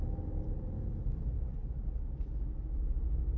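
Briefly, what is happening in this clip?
Car interior while driving: a continuous low engine and road rumble.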